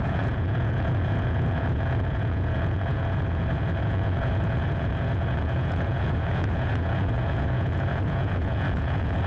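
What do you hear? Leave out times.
APBA 5-litre inboard hydroplane's V8 engine running steadily at speed, heard loud from the cockpit as a constant deep drone.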